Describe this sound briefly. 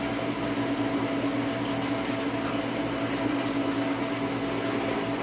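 Steady hum of saltwater aquarium equipment running, with a constant hiss behind it; it does not change.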